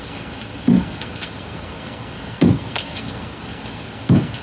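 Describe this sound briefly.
Rubber lacrosse ball smacking during repeated throw-and-catch with a lacrosse stick.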